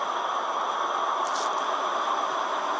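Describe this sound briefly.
Class 43 HST power car's diesel engine running, heard as a steady hum with several high whining tones above it, growing slightly louder. It is played back through a phone or tablet speaker, so it sounds thin, with almost no bass.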